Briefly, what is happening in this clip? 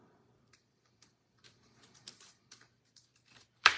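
Trading cards, plastic card holders and pack wrappers being handled: scattered light clicks, rustles and crinkles.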